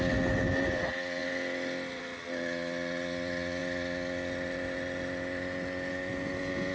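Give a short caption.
Small motorized-bicycle engine running under way.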